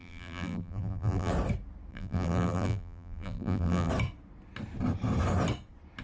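Second-cut hand file rasping across the steel bit of a Hultafors HY20 felling axe, about six or seven slow strokes, roughly one a second, reprofiling the edge. The going is hard on the axe's hard steel.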